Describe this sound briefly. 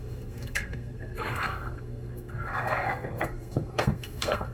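Plastic button-press cutting die being handled and set into place on the press.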